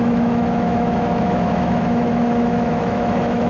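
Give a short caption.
A double-headed pair of JR EF64 1000-series electric locomotives pulling a freight train away from a stop.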